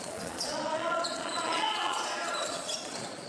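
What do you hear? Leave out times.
Basketball game in a gym: the ball bouncing on the hardwood court amid players and spectators calling out, in a reverberant hall.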